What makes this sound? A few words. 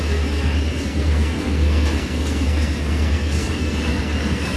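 freight train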